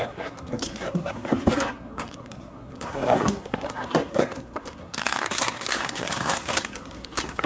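Clear plastic packets of nail-art parts crinkling and rustling as they are handled, with scattered taps and scrapes from a small cardboard box. The crinkling is densest about five to seven seconds in.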